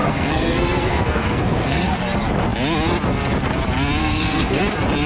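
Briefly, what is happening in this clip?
Husqvarna TC65 two-stroke dirt bike engine at race pace, heard from on the bike, its pitch climbing and falling again and again as the throttle is worked through the gears.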